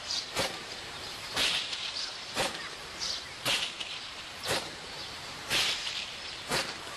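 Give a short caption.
Hand strikes slapping down on a small sandbag lying on a concrete bench, in kung fu hand-conditioning training.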